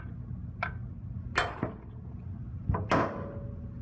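Hammer striking a Snap-on 208EPIT hand impact driver set in a stripped carburetor screw: a couple of light taps, then two hard blows about a second and a half apart, the second leaving a short metallic ring. The blows drive the bit into the screw head and turn the screw loose.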